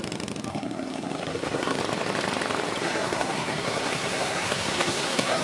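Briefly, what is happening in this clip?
Antique Harley-Davidson motorcycle engines running, with crowd chatter.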